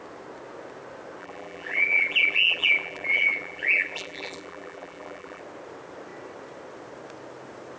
Birds, Hebrew University, Mount Scopus.
25 March 2019, 15:30